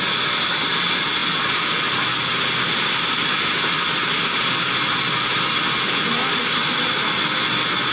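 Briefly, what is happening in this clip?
Large vertical band saw in a sawmill running and ripping a log lengthwise.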